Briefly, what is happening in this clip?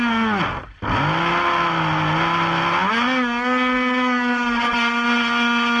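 Radio-controlled speed boat's motor running at speed, a high whine with many overtones.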